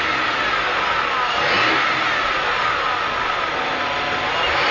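1994 Ford Taurus 3.8-litre V6 engine revved in blips: the pitch rises to a peak about two seconds in, falls back, and rises again near the end.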